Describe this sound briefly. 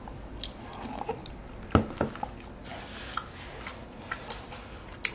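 Close-miked eating: chewing and wet mouth clicks on a mouthful of chunky soup.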